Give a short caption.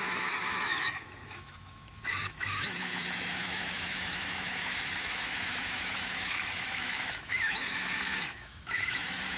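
Electric motor and gearbox of a scale RC crawler truck whining steadily under throttle as it works through deep mud.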